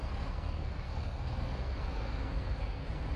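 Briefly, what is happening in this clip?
Diesel city buses running close by as they pull in and out of the terminal, a steady low engine rumble, with a few short air-brake hisses.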